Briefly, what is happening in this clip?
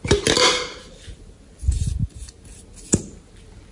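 A plastic liquid-lipstick tube and its applicator wand being handled: a few sharp clicking scrapes.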